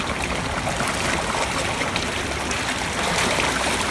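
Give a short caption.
Creek water spilling over a concrete step into a pool: a steady rush of falling water.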